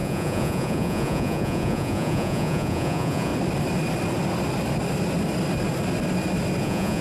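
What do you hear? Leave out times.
Steady whine and rush of airliner gas turbines running on the apron, with several high steady tones over a broad rushing noise.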